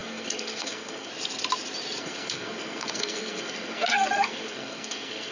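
Hands smoothing and pressing thin phyllo (gullash) sheets into a metal baking tray: soft papery rustles and scattered light taps, over a steady low hum.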